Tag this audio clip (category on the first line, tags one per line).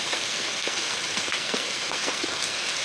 Soundscapes > Nature
bird
birds
field-recording
nature
pigeon
rain
weather
wood-pigeon
woodpigeon
Zoom-F3